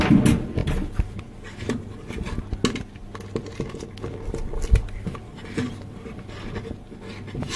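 Utensils clattering in a cutlery drawer at the start as a ladle is taken out, then lentil soup ladled up and poured back into a steel pot: soft pattering of the thick soup and light clicks of the ladle against the pot.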